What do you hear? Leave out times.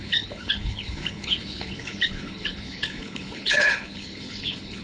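Pet birds chirping and tweeting.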